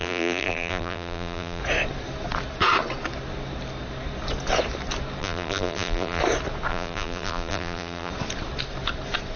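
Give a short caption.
Close-miked eating: beef bone marrow, stewed soft, sucked and slurped out of the bone sections, with wet chewing and mouth smacks between.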